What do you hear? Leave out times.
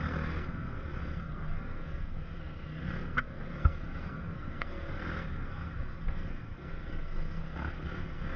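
Yamaha WR450F's single-cylinder four-stroke engine running as the bike is ridden along a rough dirt trail, its note rising and falling with the throttle. A few sharp knocks come through along the way.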